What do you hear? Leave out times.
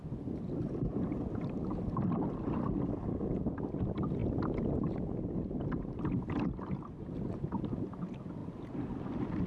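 Sea kayak under way: water splashing and gurgling along the hull and paddle blades, with scattered sharp clicks and splashes and some wind on the microphone.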